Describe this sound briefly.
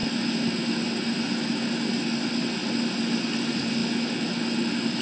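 Steady background hum over an even hiss, with one constant low tone and no distinct events.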